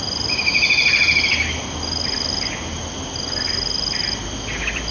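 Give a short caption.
Crickets and other insects trilling in a steady high-pitched drone, one of them in a regular pulsing chirp.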